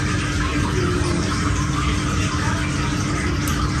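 Steady room noise: an even hiss with a faint low hum running under it, and no distinct sound from the piercing itself.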